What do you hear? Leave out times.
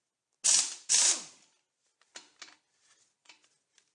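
Handheld power tool running in a series of short bursts with pauses between them, loosening the four bearing-cap bolts on a Dana 30 axle's differential.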